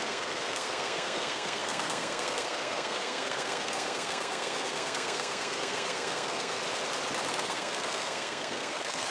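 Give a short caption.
Many machine guns firing at once from a range's firing line.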